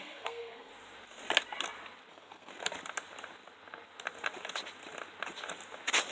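Plastic packaging crinkling and rustling, with scattered clicks and knocks, as a toy chainsaw is worked free of its box. The sharpest knocks come about one and a half seconds in and again near the end.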